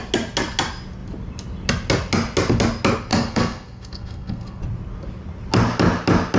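Claw hammer striking in three quick bursts of sharp blows, about five a second, with a single blow near the end.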